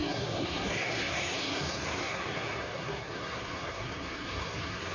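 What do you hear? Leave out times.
Motor scooters and other road traffic passing one after another, each engine swelling and fading away over a steady low rumble.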